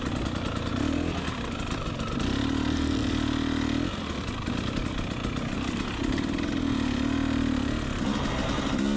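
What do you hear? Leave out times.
Husqvarna TE250i fuel-injected two-stroke dirt bike engine running under way, its pitch rising and falling with the throttle, over the clatter of the bike on rough ground.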